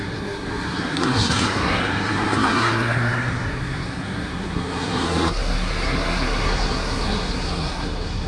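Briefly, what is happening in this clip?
Road traffic: minibuses, a bus and a lorry driving past on a tarmac road, engines running and tyres on the road.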